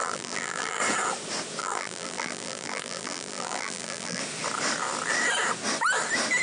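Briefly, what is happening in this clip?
Puppies whimpering and squeaking: several short, high squeaks that rise in pitch, scattered among softer whining.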